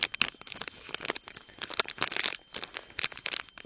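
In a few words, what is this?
plastic packet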